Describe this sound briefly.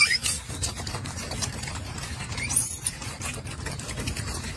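Golden snub-nosed monkey giving two short, high-pitched squealing calls.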